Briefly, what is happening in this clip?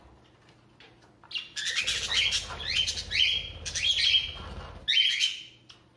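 Budgerigars chirping in an aviary: short rising chirps in quick clusters, on and off throughout.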